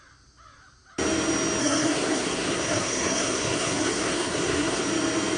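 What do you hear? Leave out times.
Sandblasting cabinet.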